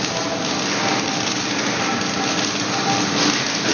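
Flux-cored arc welding on carbon steel plate: the welding arc running steadily throughout.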